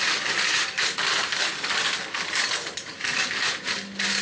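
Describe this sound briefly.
A foil crisp packet rustling and crackling as crisps are tipped from it into a plastic zip-top bag, in irregular bursts of crinkling with the crisps rattling.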